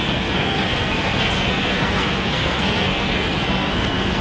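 Steady outdoor city background noise: an even rumble with a faint low hum and no distinct events.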